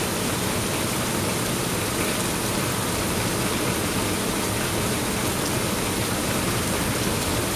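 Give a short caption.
Torrential rain falling steadily on pine trees, foliage and a dirt road: an even, unbroken hiss of rain.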